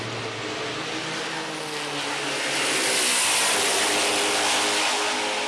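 Matech Ford GT GT1 race car's 5.5-litre V8 at full throttle, passing by on track. The engine grows louder about halfway through as the car comes past.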